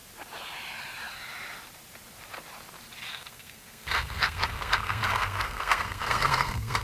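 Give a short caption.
A round hole being cut out of a fabric pad.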